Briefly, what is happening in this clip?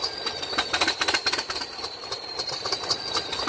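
A British Rail Class 20 locomotive's English Electric diesel engine cold-starting.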